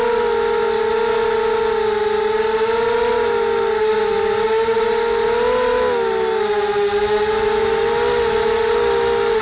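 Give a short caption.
Mini FPV quadcopter's electric motors and propellers whining, picked up by its on-board camera.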